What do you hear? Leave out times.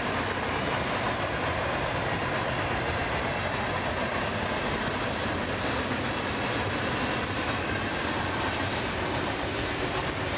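Union Pacific diesel freight locomotive passing close.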